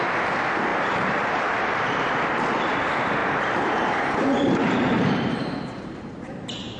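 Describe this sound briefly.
Tennis in an indoor hall.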